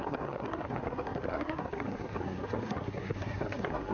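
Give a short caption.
Miller Nitro self-propelled sprayer's diesel engine running steadily as the machine drives along the field, heard from inside the cab, with a constant low hum under a dense, even drone.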